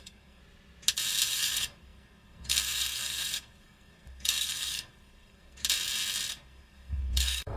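A ratchet tool working under a jacked-up vehicle in five short runs, one about every second and a half, with a sharp click just before the first run.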